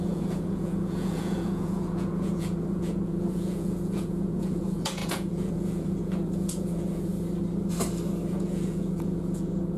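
Bus engine idling while the bus stands still, a steady low hum with a few irregular sharp clicks and rattles on top.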